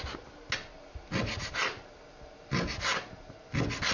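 Chef's knife slicing through guanciale (cured pork jowl) and striking the cutting board, dicing it into small cubes: a series of short cutting strokes, some in quick pairs, roughly two a second.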